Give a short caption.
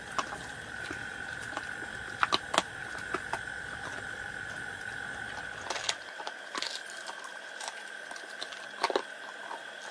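A Labrador eating from a stainless steel bowl: scattered clinks, licks and chewing clicks over a steady high-pitched hum.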